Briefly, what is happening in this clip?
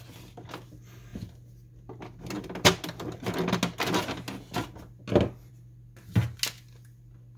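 Plastic housing and panels of an Epson WorkForce WF-2650 printer being handled during disassembly: scattered clicks, knocks and rattles of hard plastic.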